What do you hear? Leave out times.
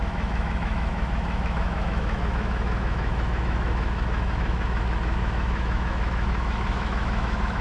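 Ford 5610 tractor's 4.2-litre four-cylinder diesel idling steadily with a low, even rumble.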